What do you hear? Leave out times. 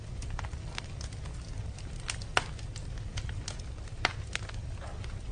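Log fire crackling in a fireplace: scattered sharp pops and snaps.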